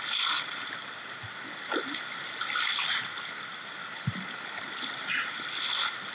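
A shovel digging into a flooded riverbed hole: short splashes and scrapes of wet gravel about once a second, with a couple of dull thuds, over the steady rush of the river.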